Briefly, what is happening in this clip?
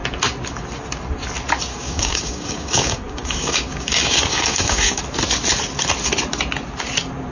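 Paper banknotes being handled: dollar bills rustling and crinkling as they are sorted and slid into a ring binder's envelopes, with scattered sharp clicks and taps on the table.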